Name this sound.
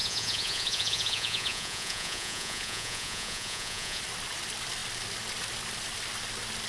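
stream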